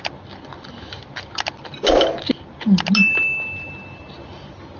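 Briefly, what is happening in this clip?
Close-up eating sounds of a person eating rice and chicken by hand: chewing and mouth sounds with scattered small clicks and taps.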